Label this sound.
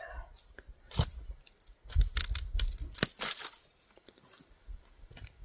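footsteps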